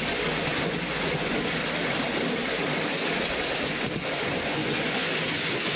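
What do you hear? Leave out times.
Ride-on live steam miniature locomotive running along the track: a steady, busy mix of exhaust chuffing, wheels rattling on the rails and steam hiss.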